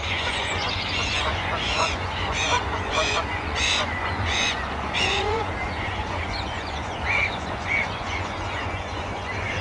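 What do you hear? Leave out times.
Wetland birds calling: many short, overlapping calls.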